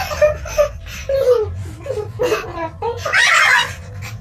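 Two girls laughing hard in short broken bursts, one with a marshmallow in her mouth; the loudest burst of laughter comes about three and a half seconds in.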